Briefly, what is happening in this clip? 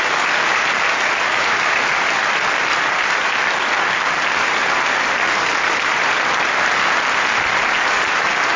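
Large audience applauding steadily and without a break in a large church.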